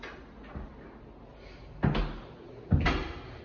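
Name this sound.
footsteps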